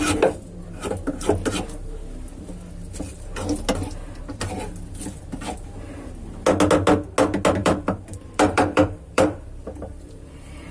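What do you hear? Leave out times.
Spatula stirring and scraping chicken and sliced onions around a frying pan.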